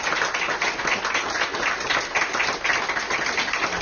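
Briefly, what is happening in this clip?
Audience applauding: dense, steady clapping, loud, beginning right after the performance's closing word.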